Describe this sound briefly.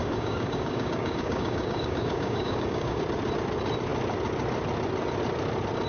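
Marshall tractor engines running steadily, with a knocking beat.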